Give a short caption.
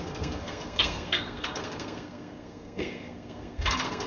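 Pet budgerigars moving about a wire cage: a scattered series of sharp knocks and rattles as they grip and climb the bars and perches, with wing flutters.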